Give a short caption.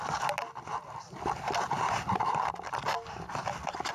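Handling noise on a compact camera's built-in microphone: scraping, rubbing and rustling as the camera is carried and moved about, with many sharp knocks and clicks.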